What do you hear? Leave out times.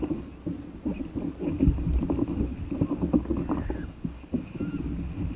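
Seawater sloshing and splashing against an inflatable stand-up paddle board, with uneven knocks and thumps on the board as a person pushes it and climbs onto it.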